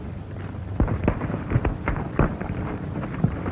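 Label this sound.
gunshot, hooves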